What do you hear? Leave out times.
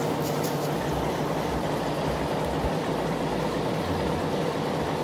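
Model diesel locomotive running steadily: an even mechanical hum with a constant mid-pitched tone, over an uneven low rumble.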